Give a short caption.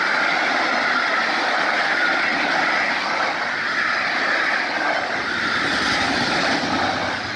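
Container freight train passing.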